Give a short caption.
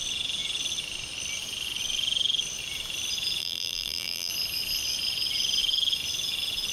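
Night-time insects chirping.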